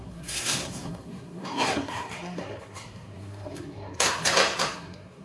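Kitchen utensils and dishes clattering in a few short bursts, the loudest a little past three and a half seconds in, over a low steady hum.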